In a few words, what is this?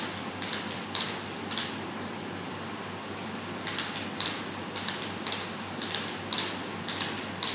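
servo motor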